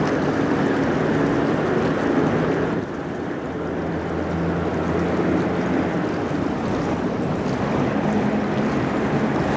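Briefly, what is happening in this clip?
The lake freighter Cuyahoga passing close by: a low steady drone from the ship's diesel engine, with water washing along the hull and wind on the microphone.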